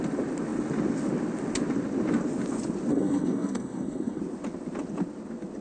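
Open safari vehicle driving along a dirt track: a steady engine and road rumble with a sharp click about one and a half seconds in. The rumble gets quieter in the second half.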